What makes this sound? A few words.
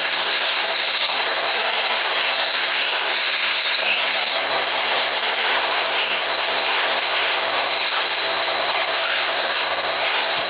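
angle grinder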